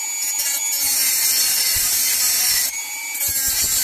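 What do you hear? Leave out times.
High-speed rotary tool with an abrasive cut-off disc cutting a metal knife part held in a vise.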